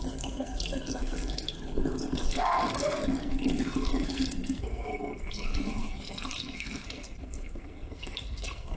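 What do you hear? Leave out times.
Water being poured and splashed, with a few brief clatters.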